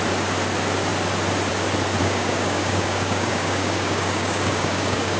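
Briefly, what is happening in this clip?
Maria Cristina Falls, a tall waterfall, rushing: a steady, even roar of falling water that doesn't change in level.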